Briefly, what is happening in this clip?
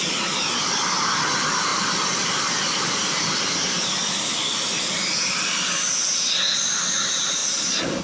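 Model jet engine with a four-stage axial compressor and a single-stage turbine running: a loud, steady jet roar with a high whine that wavers in pitch.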